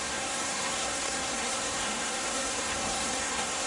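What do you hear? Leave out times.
Steady rush of the Bigăr waterfall, water pouring over mossy rock.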